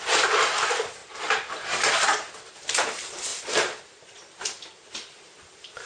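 Cardboard packaging tray rustling and scraping as a motherboard is lifted out of it, followed by a few sharp knocks as the board and box are set down on a wooden desk.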